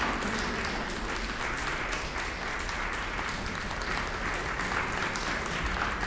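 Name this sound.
audience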